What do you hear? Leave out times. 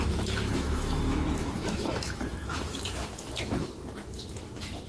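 Close-miked chewing of a mouthful of rice eaten by hand, with many small wet mouth clicks, over a low steady hum. Fingers mix rice on a steel plate.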